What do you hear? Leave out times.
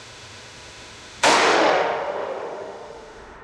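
A single .357 Magnum shot from a 3-inch Ruger GP100 revolver.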